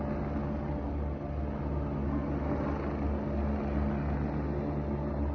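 Helicopter rotor and turbine engine running steadily and loudly close by as the helicopter comes down to land.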